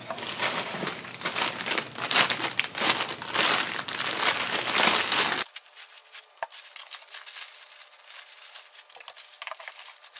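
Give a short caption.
Plastic bags crinkling and rustling as connecting rods are unwrapped by hand, with scattered light clicks.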